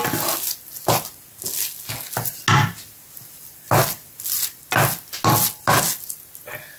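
Wooden spoon scraping and knocking against a nonstick frying pan while stirring a thick couscous-and-sugar mixture, in about ten irregular strokes, the loudest about two and a half seconds in.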